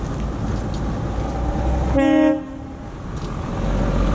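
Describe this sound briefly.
Road vehicle driving, with a steady low engine drone.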